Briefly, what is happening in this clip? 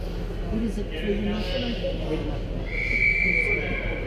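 Ice rink ambience of spectators' indistinct chatter.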